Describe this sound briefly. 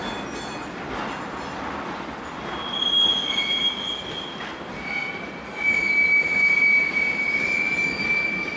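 Freight train of car-carrier wagons rolling past, its wheels squealing on and off in high, thin tones over the steady rolling noise.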